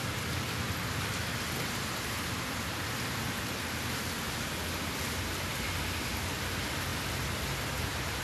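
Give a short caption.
Heavy rain pouring onto paved sidewalk and street, a steady dense hiss.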